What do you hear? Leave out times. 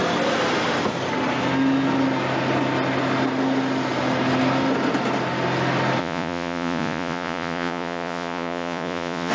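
Cat 352F crawler excavator's diesel engine running steadily under working load.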